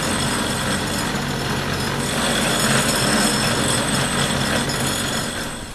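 Belt-driven metal lathe running steadily, its cutting tool turning down a metal tube spacer.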